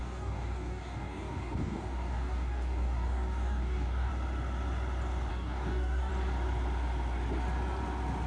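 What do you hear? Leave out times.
Heavy diesel construction machinery running steadily with a deep engine drone, broken by a few short knocks.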